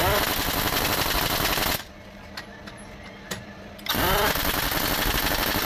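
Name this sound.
impact wrench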